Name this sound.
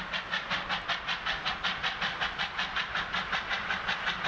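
steam train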